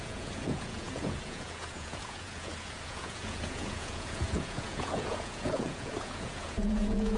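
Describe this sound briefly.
Heavy rain pouring down with thunder.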